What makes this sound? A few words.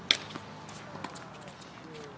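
tennis ball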